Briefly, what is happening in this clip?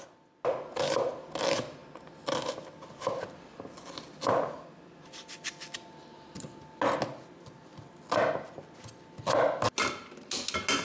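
Kitchen knife chopping carrots and potato on a wooden cutting board.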